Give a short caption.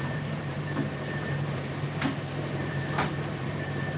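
Indesit IDC8T3 condenser tumble dryer running: a steady low motor hum with a thin, steady high tone over it, and irregular light clicks and knocks as the drum turns.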